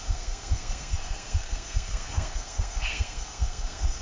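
Low, dull thumps repeating several times a second at uneven spacing, with a faint high tone briefly near the middle.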